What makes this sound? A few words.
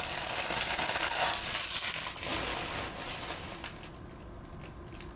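plastic wrapper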